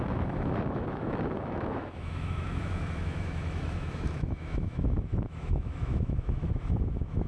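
Wind buffeting the microphone of a rider on a moving motor scooter. From about two seconds in, a steady engine hum with a faint higher whine comes through, under gusty buffeting.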